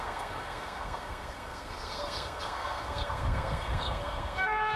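Horn of an approaching CFR diesel locomotive sounds a loud chord of several tones about four and a half seconds in, held for over a second, over birds chirping.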